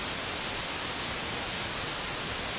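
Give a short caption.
Loud, steady static hiss like white noise, strongest in the highs.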